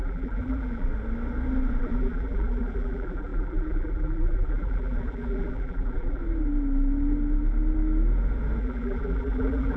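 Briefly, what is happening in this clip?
Jeep Wrangler engine, heard from the front bumper, running at low speed with its pitch rising and falling again and again as the throttle is worked over rough ground.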